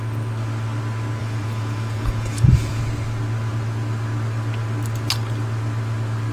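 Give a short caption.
Steady low hum of a quiet room with computer noise.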